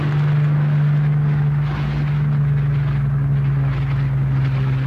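Hawker Hurricane's Rolls-Royce Merlin V12 engine on takeoff as the fighter lifts off and passes low: a steady, deep propeller-engine drone whose pitch sinks slightly as it goes by.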